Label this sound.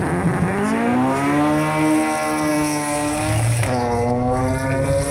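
race car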